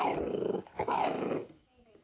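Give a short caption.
Bull terrier making rough growling barks in play.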